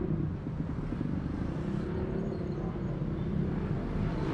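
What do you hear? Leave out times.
Outside road traffic on a city street: a continuous rumble of vehicle engines whose notes rise and fall as vehicles speed up and slow down.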